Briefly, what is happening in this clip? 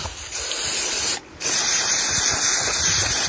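Aerosol spray can hissing through its straw nozzle onto a mini chainsaw's chain sprocket, in several bursts with short breaks between them. Knocks of handling come before the spraying.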